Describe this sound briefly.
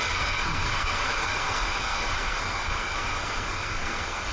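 Steady rush of river water around an inflatable raft moving through shallow rapids, with a low wind rumble on the raft-mounted action camera's microphone.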